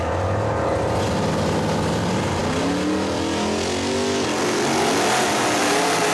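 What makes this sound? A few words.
drag car engine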